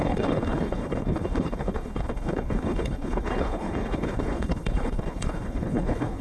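Yamaha R15 sport bike cruising at about 70 km/h, its single-cylinder engine running steadily under heavy wind rush on the microphone. A high-pitched horn toots briefly near the end.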